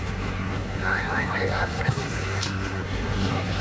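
A voice calling out across a football pitch, then a single sharp kick of the ball about two seconds in, over a steady low hum.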